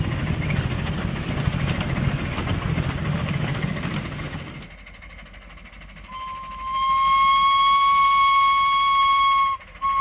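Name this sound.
steam whistle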